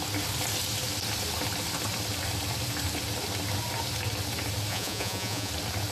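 Besan-battered bread pakoras frying in hot oil in a frying pan: a steady bubbling sizzle dotted with small crackles.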